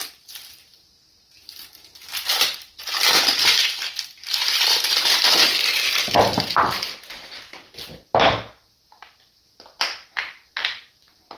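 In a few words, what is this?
plastic wrapper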